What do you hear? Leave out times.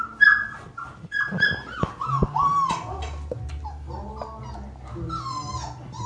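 Young golden retriever puppies whimpering and squeaking while nursing, in many short cries that bend up and down in pitch.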